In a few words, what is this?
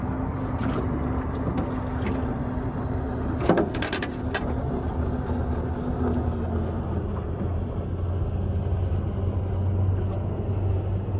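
boat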